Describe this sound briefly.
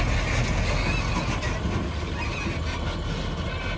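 Diesel dump truck engine pulling away over rough dirt ground, the rumble growing steadily fainter as the truck drives off.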